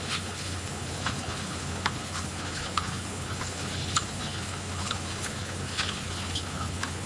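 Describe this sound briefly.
Scattered faint clicks and taps of fingers handling a plastic Lego brick model, over a low steady electrical hum.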